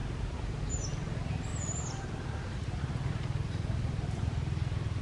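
Steady low rumble of outdoor background noise, with two brief high chirps about one and two seconds in.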